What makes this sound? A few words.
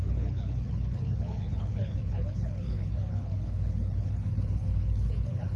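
boat engine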